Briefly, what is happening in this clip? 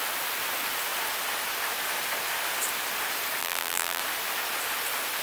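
Steady rain falling as an even hiss.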